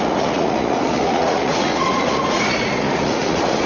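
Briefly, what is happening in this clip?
London Underground 1972 Stock tube train running along the platform in a deep-level tube tunnel.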